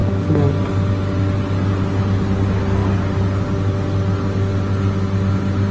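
Steady mechanical hum of running commercial kitchen equipment: a low, even drone with a faint rushing noise above it.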